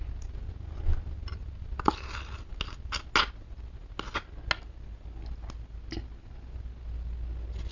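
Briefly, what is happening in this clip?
Tableware being handled over a bowl of bakso soup.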